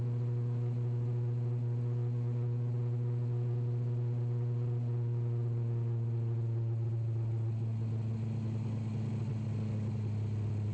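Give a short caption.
Steady, loud drone of an ATR turboprop's engine and propeller, heard from inside the cabin beside the propeller during the climb.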